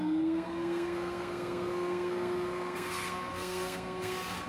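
PALFUR pet grooming vacuum running on the lowest of its three suction settings. Its motor whine climbs for a moment as it spins up, then holds steady over a low hum. Short bursts of airy hiss come through the hose in the second half.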